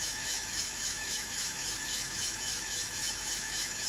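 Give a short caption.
Aillio Bullet R1 V2 drum coffee roaster running: coffee beans tumble in the rotating drum with a steady rasping rattle, over a constant whine from the roaster's fan and motor. The beans are around 130 °C, early in the roast and well before first crack.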